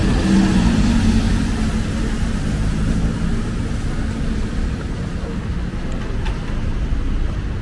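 A car driving past on a wet road: engine hum and tyre hiss that fade after the first couple of seconds, over a steady low rumble of city traffic.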